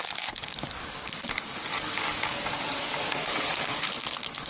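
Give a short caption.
Lucchese roper boots stomping on and grinding an empty onion container against concrete, giving repeated irregular crackling, crumpling crunches.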